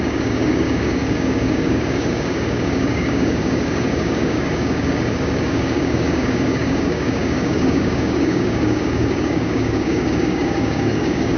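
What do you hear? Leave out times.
Ruston Bucyrus 22RB dragline's engine running steadily as the machine drags in its bucket, hoists it and lowers it again.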